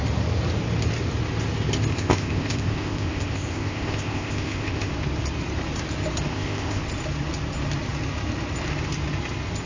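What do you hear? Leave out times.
Steady low drone of a truck's engine and tyres heard inside the cab while driving over a rough dirt surface, with frequent light rattles and clinks from loose parts in the cab.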